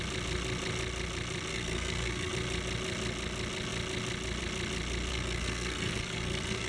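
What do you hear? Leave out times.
Volvo 2.4-litre D5 five-cylinder turbodiesel idling steadily, with an even diesel clatter.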